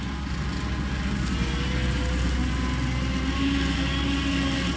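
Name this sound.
combine harvester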